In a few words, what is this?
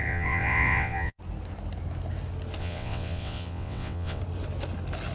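rooster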